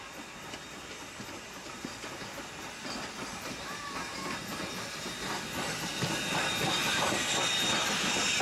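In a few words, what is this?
steam locomotive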